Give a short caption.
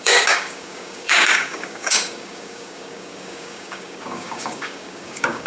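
Kitchenware set down and knocked together.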